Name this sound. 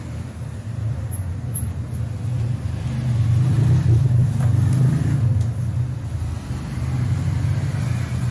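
traffic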